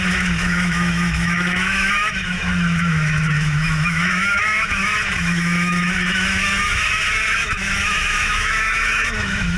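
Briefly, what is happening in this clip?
TM KZ10B 125cc two-stroke kart engine running at race pace, its pitch dropping as the driver lifts and brakes into each corner and climbing again under acceleration on the exit, over and over.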